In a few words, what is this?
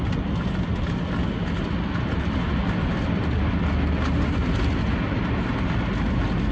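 truck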